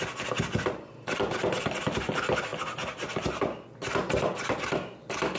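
Hand-operated food chopper being worked over and over, its blades grinding cheese puffs into crumbs with a fast rasping rattle. It goes in bursts of a second or two, with brief pauses between strokes.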